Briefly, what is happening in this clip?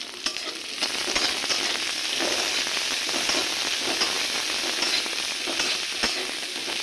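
Onion, garlic and dried red chillies sizzling in hot oil in a steel kadai, stirred and scraped with a metal spatula.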